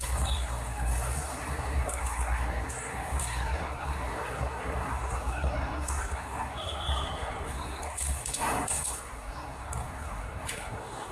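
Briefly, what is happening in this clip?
Steady low rumble with scattered sharp clicks and ticks from hands handling network cables at a server panel.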